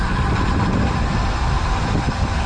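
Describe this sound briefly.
Steady low rumble of wind buffeting the microphone of a camera carried on a moving road bicycle.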